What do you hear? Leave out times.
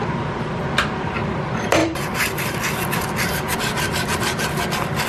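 Sandpaper wrapped on a flat file, rubbed back and forth inside an iron trigger guard held in a vise: rapid scraping strokes at a steady pace, smoothing the filed metal.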